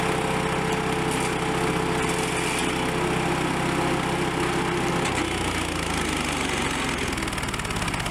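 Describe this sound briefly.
Petrol engine of a Lumag HC1000EW wood chipper running steadily at high revs with its cutting rotor spinning.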